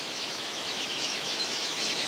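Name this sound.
bird flock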